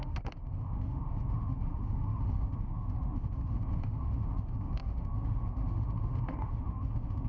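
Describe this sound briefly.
Wind rushing over the microphone of a camera on a road bike riding fast in a race pack: a loud, steady rumble, with scattered sharp clicks.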